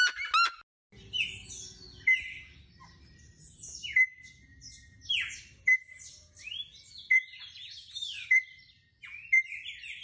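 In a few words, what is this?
birds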